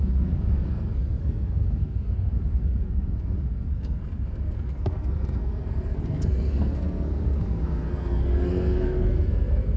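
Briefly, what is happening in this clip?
Steady low road and engine rumble heard inside a moving car's cabin.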